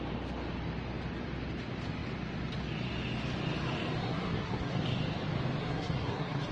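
Steady rushing wind noise on the microphone, with two faint short high squeaks about three and five seconds in.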